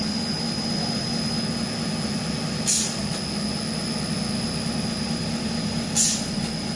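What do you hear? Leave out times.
Industrial wide belt sander for metal running steadily.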